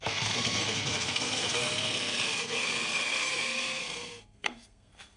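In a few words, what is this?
drill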